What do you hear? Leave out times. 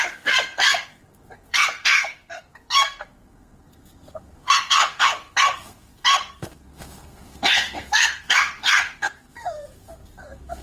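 Papillon puppy barking: about six bursts of several quick, high-pitched yips each.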